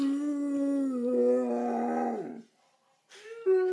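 Basset hound howling: one long howl of about two and a half seconds that slowly falls in pitch, a short pause, then the next howl beginning near the end.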